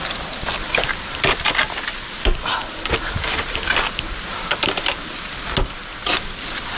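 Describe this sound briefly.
Ice axe picks striking and biting into frozen waterfall ice and crusted snow, about five sharp hits spaced unevenly, with crunching and scraping of ice and snow and loose ice chips trickling down between them.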